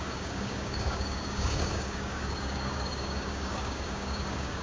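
Bus cabin noise: a steady low rumble of engine and road with a constant hum, and a couple of small bumps a little after a second in.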